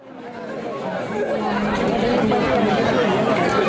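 Crowd of many people talking over one another, fading in from silence over the first second or so.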